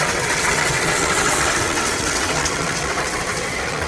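Heritage train hauled by 59 class steam locomotive 5917 passing behind trees: a steady rumble of the locomotive and its carriages on the track.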